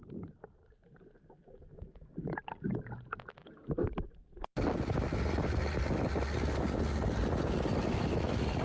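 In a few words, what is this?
boat engine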